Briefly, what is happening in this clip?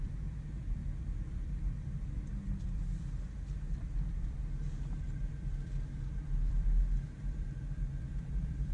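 Cabin sound of a 1996 Mercedes-Benz S420's 4.2-litre V8 running as the car pulls away and drives slowly.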